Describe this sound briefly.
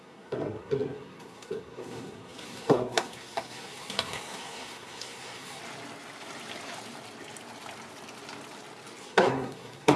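A metal pot clanking against a stainless steel sink.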